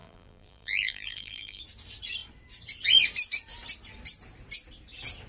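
Small caged pet parrots chirping: a string of short, high chirps and squeaky calls, a few sweeping quickly downward, with brief pauses between them.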